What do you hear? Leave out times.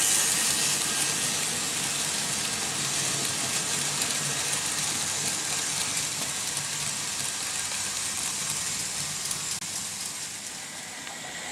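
Several Märklin H0 model trains running on vintage tinplate M-track.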